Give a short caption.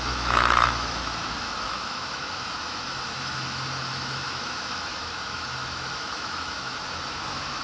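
Ultralight aircraft's engine and propeller running steadily in flight, heard from inside the cockpit, with a deep rumble that swells and fades.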